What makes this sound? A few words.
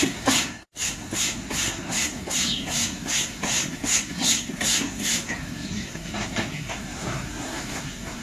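meat pounding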